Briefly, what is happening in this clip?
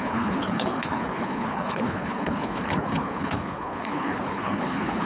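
Several sharp clicks and knocks of an EV charging cable's plug being handled and pushed into a wall-mounted charge point socket.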